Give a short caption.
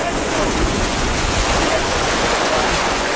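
Ocean surf washing over lava rocks, a steady rush with wind buffeting the microphone.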